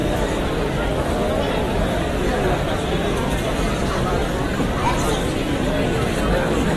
Soundscapes > Indoors
AMB - Frankfurt Airport, Gate B44 - 21Jun2025,2106H
Ambience of Frankfurt airport terminal gate B44, recorded with Shure Motiv 88 microphone connected to iphone.
Airport, AMB, Announcement, Frankfurt, Germany, People, Walla